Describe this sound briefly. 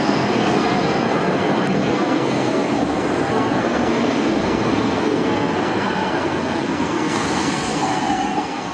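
Diesel multiple-unit trains running through the station, with engine rumble and wheel noise on the rails.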